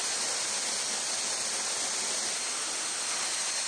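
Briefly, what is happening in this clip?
Steady rush of airflow and jet engine noise inside a C-17 Globemaster III's cargo hold in flight, with a faint steady high whine on top.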